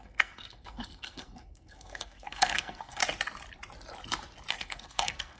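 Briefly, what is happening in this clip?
A pit bull chewing a raw duck wing fed by hand, its teeth crunching through the bone and skin in quick, irregular crunches and wet clicks.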